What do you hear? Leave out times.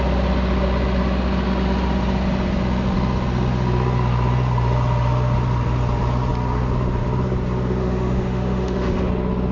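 Diesel engines of a farm tractor and a backhoe loader running steadily side by side, a deep continuous engine hum.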